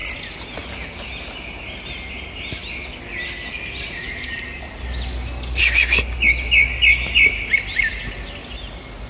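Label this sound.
bird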